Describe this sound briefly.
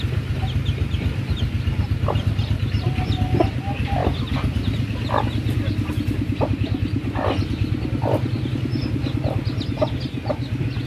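Bangkok hen clucking to her three-day-old chicks: short, separate clucks scattered throughout, over a steady low hum.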